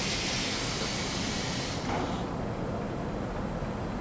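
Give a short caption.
Steady hiss of gas or compressed air from an automatic CO2 round-welding machine.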